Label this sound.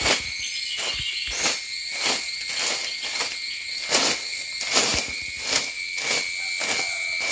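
hoe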